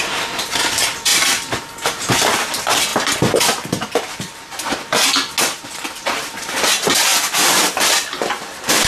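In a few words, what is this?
ice axe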